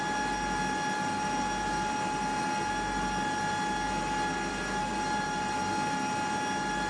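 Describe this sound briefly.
Steady whine of a running aircraft turbine: a constant high tone over an even rumbling hiss that does not change.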